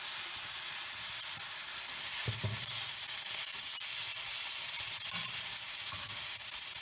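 Diced tomatoes and onions sizzling in oil in a stainless steel frying pan while a metal spoon stirs them. A few sharp knocks from the spoon on the pan come through, the loudest about five seconds in.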